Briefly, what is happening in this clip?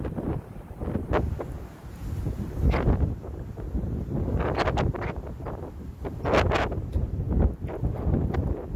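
Wind buffeting a phone's microphone, a low rumbling noise that surges in irregular gusts.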